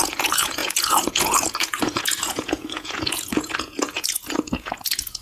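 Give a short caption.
Close-miked chewing and wet mouth sounds of a person eating spicy stir-fried webfoot octopus and noodles, irregular and continuous.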